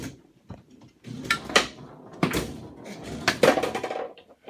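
Foosball game in play: hard plastic clacks as the rod-mounted players strike the ball and the ball slams into the table's walls, with the rods knocking in their bearings. The sharp knocks come in quick clusters about one and a half, two and a half and three and a half seconds in.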